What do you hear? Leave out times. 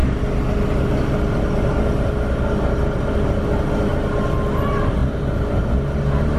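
Heuliez GX 317 city bus heard from inside the cabin: its Iveco Cursor 8 (F2B) diesel engine running under way through the ZF automatic gearbox.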